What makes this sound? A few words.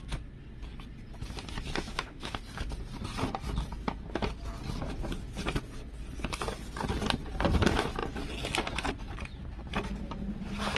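paper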